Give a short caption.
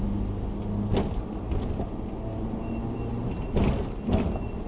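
Hong Kong double-decker electric tram running on street track, heard from on board: a steady low rumble and motor hum.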